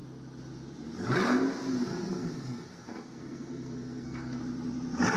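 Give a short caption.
Mercedes-Benz S65's twin-turbo V12 running with its mufflers removed: idling.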